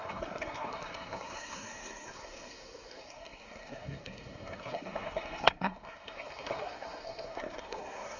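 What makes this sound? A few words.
scuba bubbles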